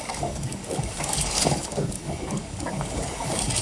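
Water lapping against the hull of a small fishing boat, with a low wind rumble and scattered short knocks and clicks as a fish is played and reeled in on a bent rod.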